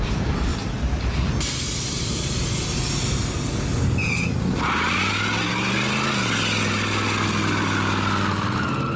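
A loud hiss for a couple of seconds, then a lowered pickup truck's engine revving up and held high in a burnout, its spinning rear tyre squealing over the engine, the squeal rising and falling in pitch.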